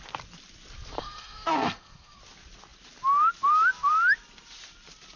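A herder whistling three short rising whistles in quick succession to drive a flock of sheep, with sheep bleating faintly. A short, loud rushing burst of noise comes about one and a half seconds in.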